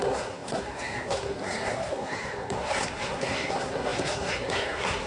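A large knife chopping fish pieces on a wooden block: a string of sharp, irregular knocks as the blade strikes through into the wood.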